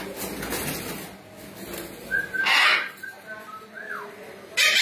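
Blue-and-yellow macaws screeching: two loud, harsh squawks, one about two and a half seconds in and one near the end, with a few short whistles between them. Wings flapping at the start.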